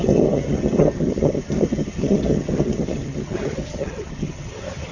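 A safari video's soundtrack playing faintly through a laptop speaker: muffled voices over a low, steady background noise.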